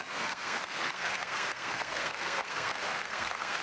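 Audience applauding: a steady, dense clatter of many hands clapping.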